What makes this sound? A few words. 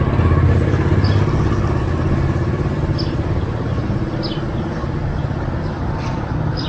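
motor vehicle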